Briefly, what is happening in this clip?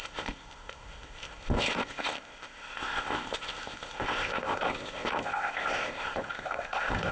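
Handling noise from a camera fixed to a fishing landing net as the net is moved about in a boat: irregular knocks, bumps and rubbing against the net's frame and mesh.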